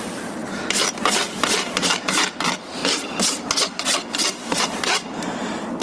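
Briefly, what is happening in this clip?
Farrier's rasp filing the wall of a horse's hoof in several runs of quick strokes, dressing off the flares.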